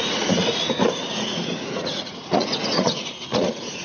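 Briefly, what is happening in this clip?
Radio-controlled monster trucks racing across a dirt track, their motors and gears whining in a wavering pitch over tyre and dirt noise.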